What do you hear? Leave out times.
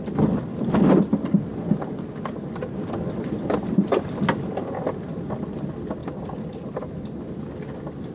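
Off-road vehicle driving over rough ground, its engine running steadily under rattling and jangling as it jolts.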